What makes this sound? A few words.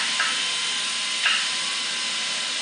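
power tool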